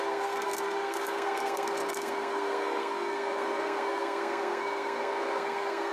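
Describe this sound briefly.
Long-reach demolition excavator running, its engine and hydraulics making a steady hum.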